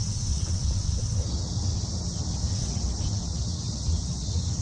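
Steady, high-pitched chorus of insects, with a low fluttering rumble underneath.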